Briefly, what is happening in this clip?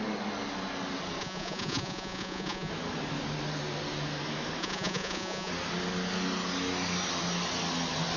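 Turbocharged diesel engine of a John Deere 4255 super farm pulling tractor running flat out under load as it drags the weight-transfer sled down the track.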